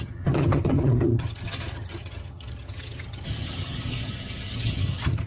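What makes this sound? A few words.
water tap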